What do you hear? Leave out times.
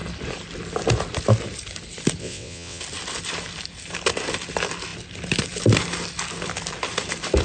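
Hands crushing and crumbling a large block of reformed chalk: a continuous dry crunching and crackling, with frequent sharp snaps as chunks break apart.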